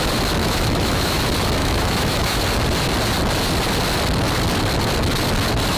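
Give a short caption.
Motorcycle at steady cruising speed: loud, unbroken wind noise on the microphone over the engine and road noise, with a steady high hiss.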